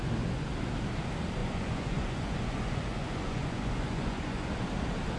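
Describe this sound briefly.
Steady rush of flowing water, growing gradually louder.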